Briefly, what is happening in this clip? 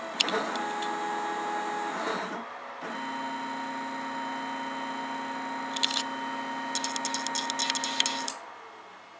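Unloaded stepper motor on a CNC controller's drive, running with a steady whine of several held tones.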